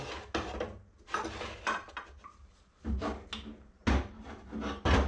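Metal jig molds being handled on a workbench: a run of scrapes, rattles and clicks, then three heavier knocks about a second apart in the second half.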